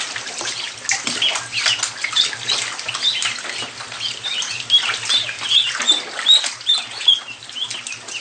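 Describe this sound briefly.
A flock of about fifty ducklings peeping constantly and all together, a dense chorus of short high chirps.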